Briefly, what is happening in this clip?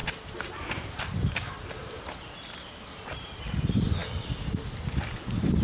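Outdoor ambience.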